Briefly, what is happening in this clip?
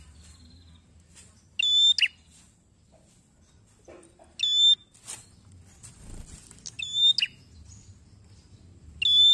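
Tailorbird (prenjak) calling over and over.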